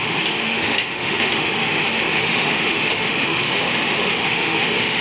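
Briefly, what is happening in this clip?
Band sawmill running with a steady motor hum and a high, even whine.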